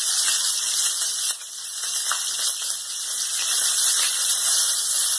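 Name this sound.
frying oil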